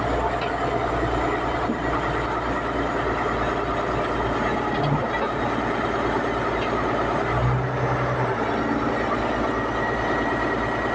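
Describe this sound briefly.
Caterpillar D8T bulldozer's heavy diesel engine running loud and steady, with a constant metallic whine above its low rumble.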